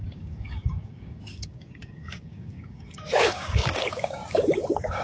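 Water sloshing and splashing against the side of a small boat. It comes in a burst of about two seconds starting about three seconds in, and ends in a sharp knock.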